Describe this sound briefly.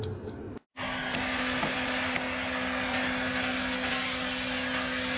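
Sawmill machinery running with a steady hum.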